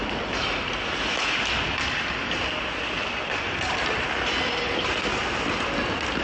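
Ice hockey play on a rink: a steady hiss of skates scraping the ice, with sharp clacks of sticks on the puck, two about one and one and a half seconds in and several more near the end.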